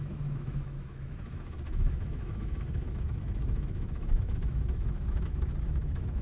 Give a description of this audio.
fahrt mit pkw durch autowaschanlage, soundmap nrw: social ambiences/ listen to the people - in & outdoor nearfield recordings